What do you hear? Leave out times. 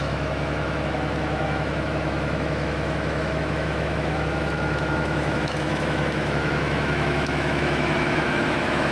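Heavy diesel engines of a wheel loader and a stuck lowboy truck running hard under load during a recovery pull.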